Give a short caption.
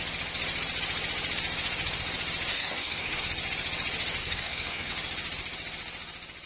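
Band sawmill running steadily, its blade cutting lengthwise through a teak log: a low machine hum under a steady sawing hiss.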